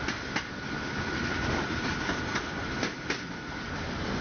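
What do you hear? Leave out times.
Passenger train hauled by a CFR LDH diesel-hydraulic locomotive running at speed, heard from an open carriage window.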